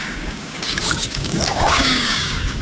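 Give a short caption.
Handling sounds of a fishing rod and line being worked from a boat.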